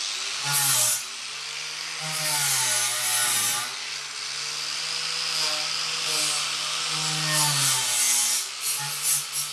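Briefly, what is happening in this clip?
A few sharp knocks as the steel ammo can is handled.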